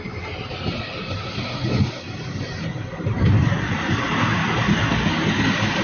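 Road and engine noise inside a moving Suzuki car's cabin, a steady rumble that grows louder about three seconds in as the car enters an underpass.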